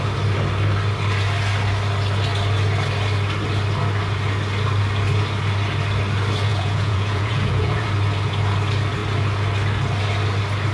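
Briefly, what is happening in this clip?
Aquarium equipment running: a steady low hum with water trickling and bubbling, unchanging throughout.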